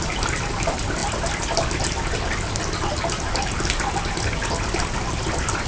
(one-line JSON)
{"title": "Sasino, summerhouse at Malinowa Road - storm fade out", "date": "2019-06-20 06:28:00", "description": "a sudden, intense storm bursts out. recording on a covered porch. It all takes only couple of minutes and the downpour stops within 20 seconds. the static of the rain changes into specious, calming ambience of water flowing in gutters, drops falling from the roof and birds in the trees nearby. (roland r-07)", "latitude": "54.76", "longitude": "17.74", "altitude": "23", "timezone": "Europe/Warsaw"}